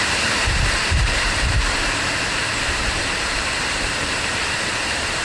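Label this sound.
camera handling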